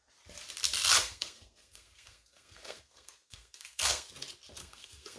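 Packaging being handled: irregular crinkling and rustling, with two louder tearing rustles, one about half a second in and one just under four seconds in.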